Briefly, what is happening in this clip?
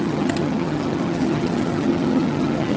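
Steady Airbus A380 cabin noise in flight: a constant low rumble with a rush of air.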